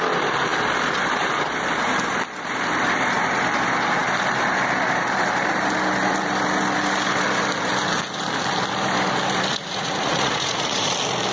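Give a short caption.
New Holland 7630 tractor's diesel engine running steadily while powering a Lavrale articulated side-arm mower that cuts roadside brush and grass. It grows louder as the tractor comes closer, with a few brief dips in level.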